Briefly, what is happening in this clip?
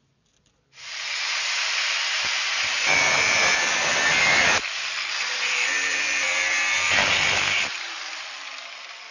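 A few scattered clinks and knocks of metal parts being handled, with one sharp, loud strike.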